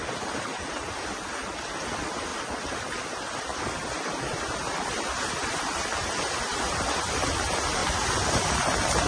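Water rushing along the hull of a small aluminium boat under way, with wind on the microphone; it grows louder about seven seconds in as the boat picks up speed. No engine is heard, as the boat is driven by an electric outboard.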